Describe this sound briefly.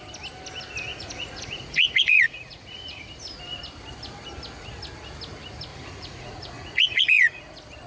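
Red-whiskered bulbul in a cage calling over and over.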